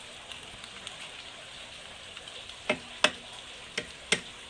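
An egg frying in oil in a double-sided frying pan: a steady sizzle, with four sharp pops or clicks between about two and a half and four seconds in.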